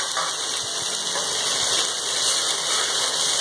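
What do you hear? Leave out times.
Sliced green beans, onion and tomato sizzling steadily in hot oil in an aluminium kadai.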